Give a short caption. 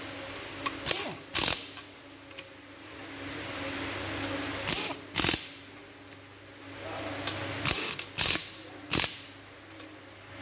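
Hand tools and parts being handled on a Yamaha VX 1050cc jet ski engine during its rebuild.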